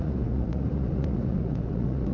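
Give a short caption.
Chase car driving fast down the runway: a steady, loud rumble of engine, tyres and wind noise.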